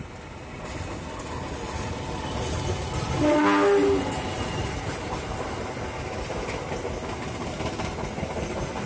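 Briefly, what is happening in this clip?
Diesel-hauled passenger train passing close by.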